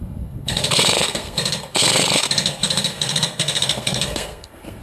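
Airsoft electric rifle firing on full auto in several rapid bursts, starting about a second in and stopping a little before the end.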